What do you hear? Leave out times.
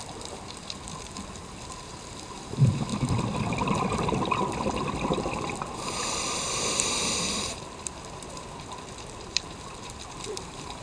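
A scuba diver breathing through a regulator underwater: a short hissing inhale through the demand valve.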